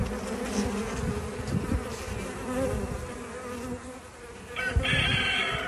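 Many bees buzzing together in a dense, steady hum; a higher, brighter buzz joins about four and a half seconds in.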